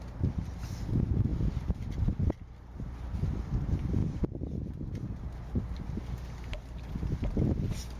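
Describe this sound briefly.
Wind and handling noise on the microphone.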